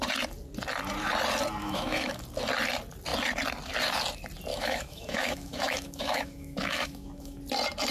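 Spoon beating thick, wet gram-flour (besan) pakora batter in a clay bowl: squelching, slapping strokes about two a second.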